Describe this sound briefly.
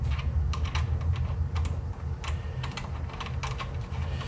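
Light, irregular metal clicks as a jam nut is spun by hand onto the threaded lower stud of a QA1 rear shock.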